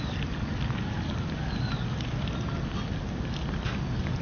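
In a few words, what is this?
cat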